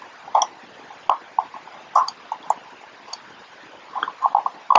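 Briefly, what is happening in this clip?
A precision screwdriver and fingers working on the plastic and metal parts of a disassembled Canon AF35M II film camera: a couple of dozen small, irregular clicks and taps as screws and the circuit board are worked loose.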